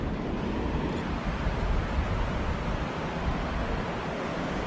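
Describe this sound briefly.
Wind buffeting a head-mounted action camera's microphone: a steady rushing hiss with an irregular low rumble underneath.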